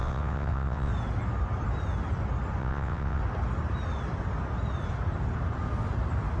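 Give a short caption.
Open-air ambience of a grass training field.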